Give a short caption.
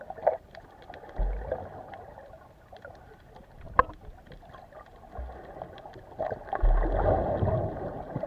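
Water heard underwater through a camera's housing: a muffled sloshing and swirling that swells up several times, with a few sharp clicks.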